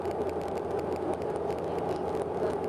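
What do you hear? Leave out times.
Cabin noise inside a Bombardier Dash 8-Q400 turboprop in flight on approach. The six-bladed propellers and turboprop engines make a steady drone with a constant low hum.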